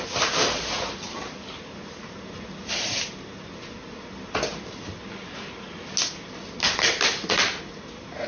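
A plastic cup scooping dry plaster powder out of a plastic bucket: soft scraping and rustling, a few single clicks, then a quick run of sharp plastic clicks and knocks near the end, the loudest part, as the cup and bucket lid are handled.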